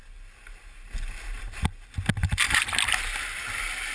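Plastic whitewater kayak sliding down a steep dirt bank in a seal launch: a low rumbling slide, a run of hard knocks around the middle, then the hull hits the river and water splashes and rushes along it.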